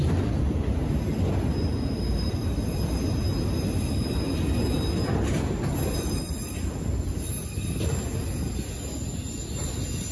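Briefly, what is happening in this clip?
Freight cars of a mixed manifest train rolling past on the rails.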